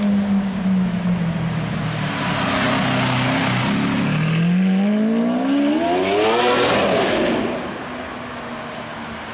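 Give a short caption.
Lamborghini Aventador SV's V12 engine pulling away.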